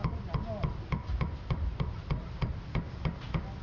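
Meat cleaver chopping roast beef on a round wooden chopping block: a steady run of sharp chops, about three to four a second.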